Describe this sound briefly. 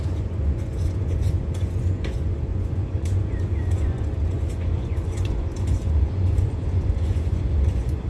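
Steady low rumble of a distant diesel locomotive approaching with a freight train, overlaid with scattered light clicks and clinks.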